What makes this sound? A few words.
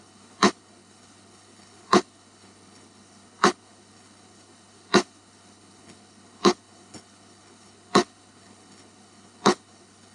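metronome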